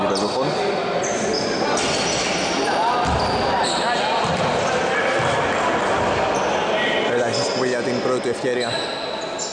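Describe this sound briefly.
Basketball bouncing on a wooden court, with short sneaker squeaks and players' voices ringing around a large sports hall.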